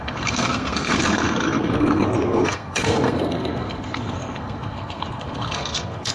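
Kick scooter wheels rolling on asphalt, then one sharp clack about three seconds in as the scooter lands a bunny hop, with a couple of lighter clicks about six seconds in.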